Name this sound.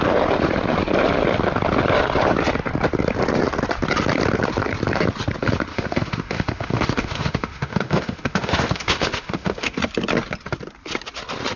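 ice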